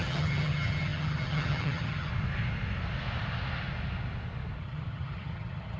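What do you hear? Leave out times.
Airbus A320 twin jet engines at takeoff power as the airliner rolls past and lifts off.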